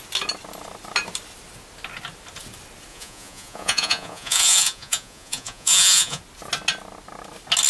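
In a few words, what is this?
ratchet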